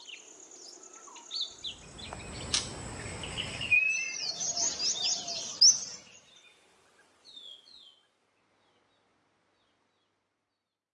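Songbird chirping and whistling in quick high notes, with a rushing noise behind the calls for a couple of seconds. The calls are loudest in the middle and end in a few faint chirps.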